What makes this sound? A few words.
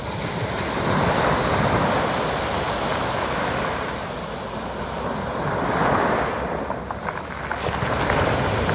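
sea waves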